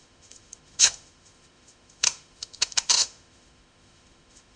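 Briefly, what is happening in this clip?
Adhesive tape being pulled off its roll and wound around a cardboard tube, in short sharp crackling rips.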